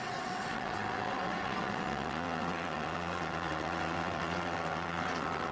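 Diesel engine of a large Volvo wheel loader with a log grapple running steadily as the machine drives carrying a load of logs, a low drone under a broad hiss.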